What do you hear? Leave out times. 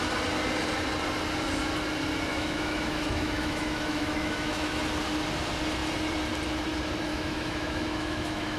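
Electric train running with a steady electrical hum and blower noise.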